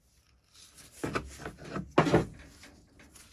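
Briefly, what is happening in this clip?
Steel adjustable wrenches clinking and scraping on a rusty old pulley block as its hook nut is worked loose, with scattered handling clicks.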